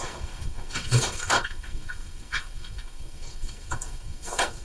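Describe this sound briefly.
Handling noises as over-ear headphones are picked up and put on: a string of light clicks, knocks and rustles.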